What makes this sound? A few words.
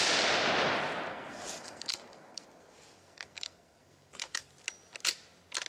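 rifle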